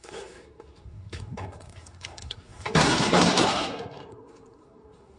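The sheet-metal engine cover of a Rammax trench roller being lowered and shut: a few clicks and a scraping swell, then a loud bang about two and a half seconds in, and the panel rings briefly as it fades.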